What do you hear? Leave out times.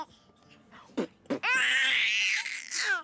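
Baby boy laughing in high-pitched squeals.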